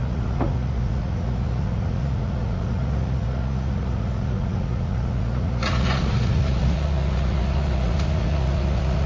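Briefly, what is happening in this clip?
An engine running steadily.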